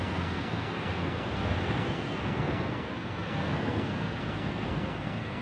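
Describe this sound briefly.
Steady road traffic noise from trucks and cars passing close by, with wind buffeting the microphone.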